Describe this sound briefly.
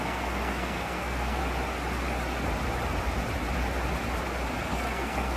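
Mountain river rushing over boulders: a steady, even rush of water with a deep rumble underneath.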